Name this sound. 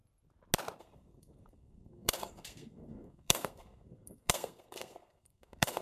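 gunshot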